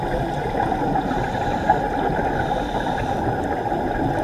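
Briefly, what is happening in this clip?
Underwater ambience picked up through a diving camera's housing: a steady low rush and hiss.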